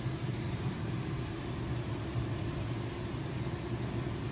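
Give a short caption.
Steady car cabin noise while driving: engine and tyre noise on a wet road, heard from inside the car.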